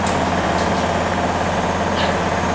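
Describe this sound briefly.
Front-loading washing machine running with a steady hum, with a few faint clicks over it.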